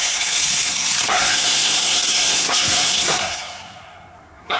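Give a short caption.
Instrumental passage of a metal band's demo recording.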